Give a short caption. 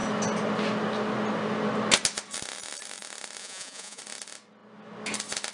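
A steady hum.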